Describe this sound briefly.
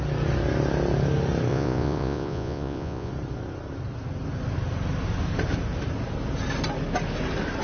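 Metal lids, cast-iron pans and utensils clinking and tapping at a street pancake stall.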